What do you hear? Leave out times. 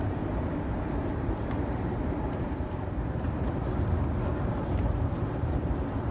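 Escalator running with a steady mechanical rumble, heard while riding down it, with a few faint clicks.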